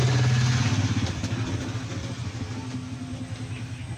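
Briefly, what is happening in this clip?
A motorcycle passes close by.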